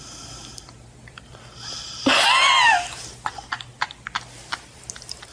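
A dog licking a person's face, with soft wet smacking and clicking licks. About two and a half seconds in there is a single short high cry that rises and then falls in pitch.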